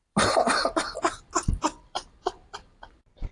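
Silence for most of a second, then a man's cough-like burst of breath right at a clip-on microphone, followed by short breathy puffs that trail off like laughter.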